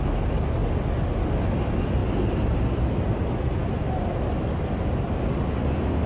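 Airport luggage trolley rolling over a tiled terminal floor: a steady rumble of its wheels, with faint voices in the hall behind.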